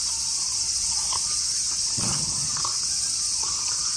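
Steady, high-pitched drone of an outdoor insect chorus in summer, unchanging throughout. A short low rumble about two seconds in stands out from the dogs wrestling close by.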